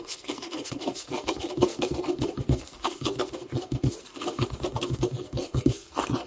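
A pen scratching faintly on paper as block letters are written: a quick, irregular run of short strokes.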